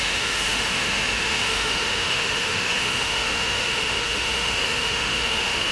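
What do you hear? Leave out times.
Steady hiss of steam from a standing Somerset & Dorset Joint Railway 7F 2-8-0 steam locomotive, No. 53809, held at an even level throughout.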